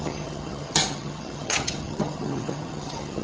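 A few faint clicks of a kitchen knife against a wooden cutting board as a skinned salmon fillet is sliced, with the two sharpest about a second and a half and one and a half seconds in, over quiet room tone.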